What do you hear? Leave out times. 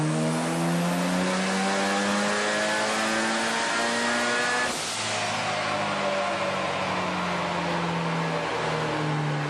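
Turbocharged 2006 Subaru STi flat-four (GT4088R twin-scroll turbo) running on a chassis dyno. The revs are blipped up and down several times.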